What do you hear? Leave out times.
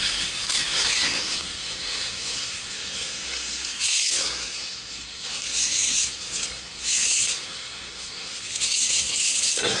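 Irregular short clinks, knocks and rattles of hard stone rubble against a drain camera head and its push rod in a broken, rubble-choked drain pipe, a few bursts louder than the rest.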